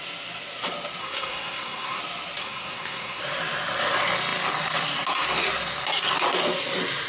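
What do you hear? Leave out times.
Metal spoon stirring raw mutton pieces into frying masala in an aluminium pressure cooker, knocking and scraping against the pot now and then over a steady sizzle.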